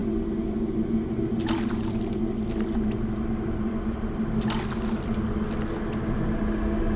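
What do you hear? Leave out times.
Pool water sloshing and splashing.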